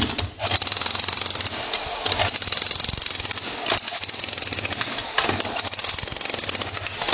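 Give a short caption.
Electric demolition hammer with a chisel bit hammering into the mortar joints of an old stone flagstone floor. It runs in long spells broken by brief pauses as the bit is repositioned.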